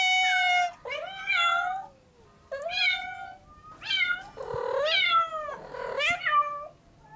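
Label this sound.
cat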